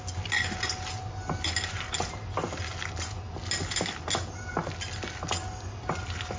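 Hands kneading and pressing a raw minced-chicken gola kebab mixture in a glass bowl: irregular light metallic clinks, about two or three a second, as metal bangles knock against each other and the bowl.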